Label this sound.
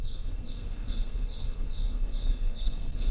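bird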